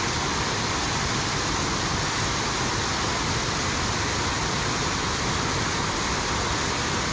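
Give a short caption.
Waterfall: water cascading over stepped rock ledges, a steady, unbroken rush.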